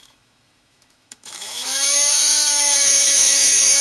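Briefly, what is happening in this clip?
Small electric grinder jar chopping a roughly cut onion, run in two pulses.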